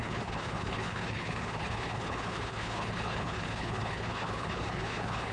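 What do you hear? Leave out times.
Stone crusher plant machinery running steadily, a dense even mechanical noise over a constant low hum.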